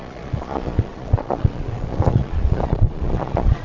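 Wind rumble on a handheld camera's microphone, with irregular short thuds from hurried footsteps.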